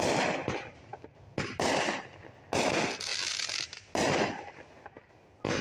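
Aerial fireworks bursting overhead: about five sharp bangs, roughly a second apart, each followed by a hiss that fades over about a second.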